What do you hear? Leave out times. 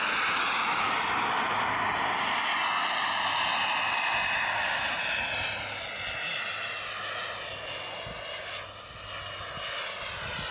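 Radio-controlled model jet's engine at full power.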